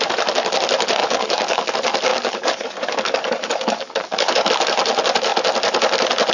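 Sealed foil drink pouch holding water and lumpy, sticky energy-drink powder being shaken hard to mix it: fast, steady rhythmic rustling and sloshing, with a short break about three and a half seconds in.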